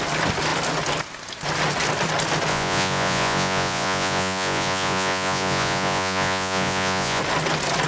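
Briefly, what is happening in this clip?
Steady, dense rain pattering on hard surfaces, with water running off the roof down a metal rain chain.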